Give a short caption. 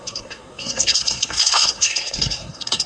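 Wet clicks, clinks and rattles of a fishing lure's hooks and pliers being handled over a freshly landed fish in the bottom of a wooden boat.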